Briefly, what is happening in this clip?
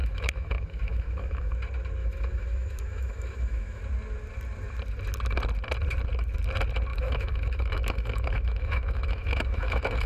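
Dirt-track race car's engine running hard, heard from inside the caged cockpit, with constant rattling and knocking as the car goes over the rough track. The engine sound eases briefly a few times before picking up again.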